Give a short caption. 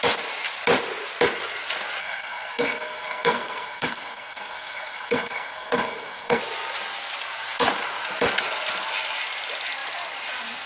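Cleaver chopping through dry, brushy plant stems.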